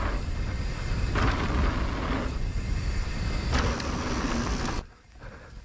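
Wind on the microphone and the rattle of a mountain bike ridden fast over a dirt trail, dropping away suddenly to much quieter about four and a half seconds in.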